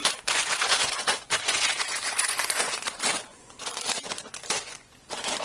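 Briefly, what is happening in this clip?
Small plastic parts bags crinkling and rustling as a pile of plastic building-brick pieces is rummaged through, in bursts with short pauses.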